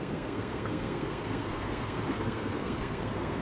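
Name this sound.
wind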